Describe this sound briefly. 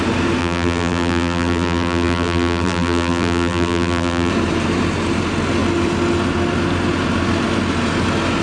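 Claas Jaguar 970 forage harvester with its MAN V8 engine running steadily under load while chopping maize, together with the tractor pulling the chopper trailer alongside.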